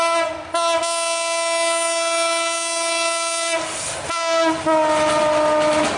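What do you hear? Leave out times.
Meter-gauge diesel locomotive's air horn blowing as the train approaches and passes.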